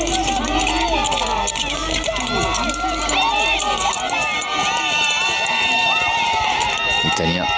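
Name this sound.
starting gun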